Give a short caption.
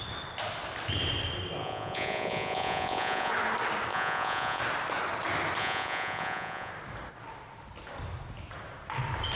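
Table tennis rallies: a celluloid-type ball clicking off rubber bats and the table in quick back-and-forth exchanges, with pauses between points and voices talking in the hall.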